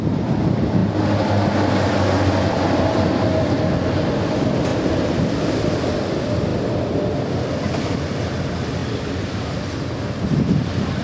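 Propeller engines of a four-plane formation of single-engine aircraft droning overhead, the tone slowly falling in pitch and the sound easing as they fly off, mixed with wind on the microphone.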